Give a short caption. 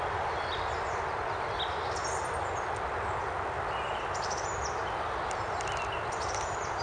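Several small songbirds chirping and trilling in short, quick phrases throughout, over a steady background rumble of noise.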